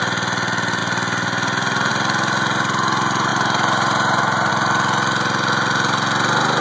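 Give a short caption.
Predator 173 cc single-cylinder four-stroke engine running steadily under an electrical load of about 360 watts, belt-driving an alternator.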